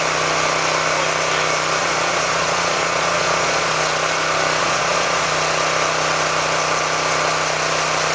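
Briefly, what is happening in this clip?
Small gasoline engine of a Gripo 260GX vertical hydraulic log splitter running at a steady speed, driving the splitter's hydraulic pump.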